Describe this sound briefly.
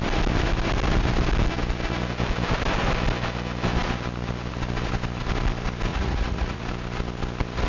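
Loud steady buzz and hiss from an analog FPV video link.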